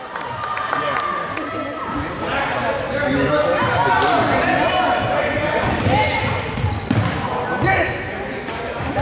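A basketball bouncing on a hardwood gym floor during play, with scattered voices shouting and talking, all echoing in the gym.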